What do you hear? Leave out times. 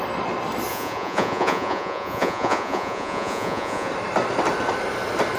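GWR Hitachi Intercity Express Train passing close by on a curve: a rapid, irregular clicking of wheels over the track, with a faint steady wheel squeal running under it.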